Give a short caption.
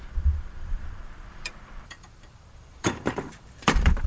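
Scattered metallic clicks and clanks of hand tools and bolts as a stealth hitch receiver bracket is fitted and bolted up.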